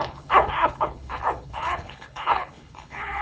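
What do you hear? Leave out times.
Newborn English springer spaniel puppies squeaking and crying: a quick run of short, high, wavering squeals.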